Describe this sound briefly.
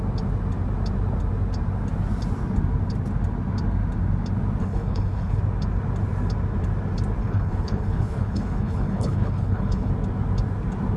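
Steady road and engine noise inside a car's cabin at highway speed, a low rumble, with a light, regular ticking running through it.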